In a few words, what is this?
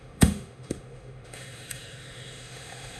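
film camera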